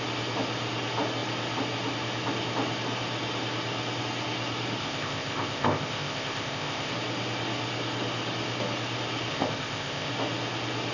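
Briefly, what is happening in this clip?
Shop vac running steadily, its hose nozzle sucking dust off a commercial refrigerator's condenser coil, with a few light ticks.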